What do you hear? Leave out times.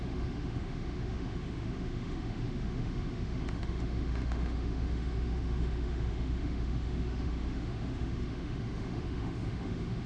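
Steady low hum heard from inside a Bombardier MultiLevel commuter coach standing still at a station platform: the train idling, with no wheel or track noise.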